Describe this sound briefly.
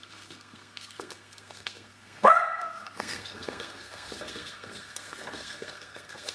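Puppies barking while they play.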